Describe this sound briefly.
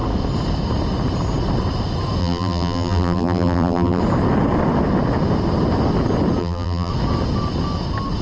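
Steady rush of airflow over the microphone of a camera on a rigid-wing hang glider in flight.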